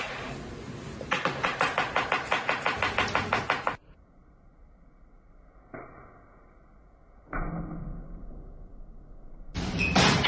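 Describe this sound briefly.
Knife chopping fast on a cutting board: a single knock.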